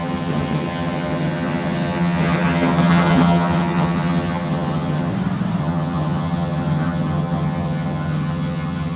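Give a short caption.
Road traffic: engines running steadily.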